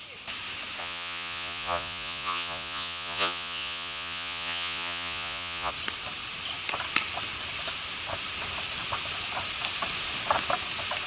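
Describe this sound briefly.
Tennis rally on a hard court: sharp pops of racquets striking the ball and the ball bouncing, among many smaller clicks and taps.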